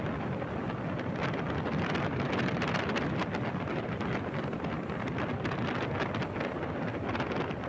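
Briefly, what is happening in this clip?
Steady rush of wind buffeting the microphone on a moving Honda Click 125i scooter, with the scooter's running and tyre noise on the concrete road blended underneath.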